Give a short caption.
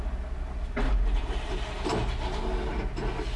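Heavy diesel machinery running.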